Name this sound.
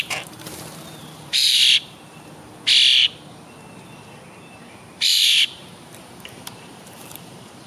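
bird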